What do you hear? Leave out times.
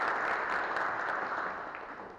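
Audience applauding in a large hall.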